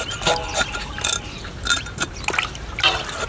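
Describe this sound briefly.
Water splashing and dripping in a steel basin as whole fish are handled and scraped with a knife, in irregular short splashes and drips.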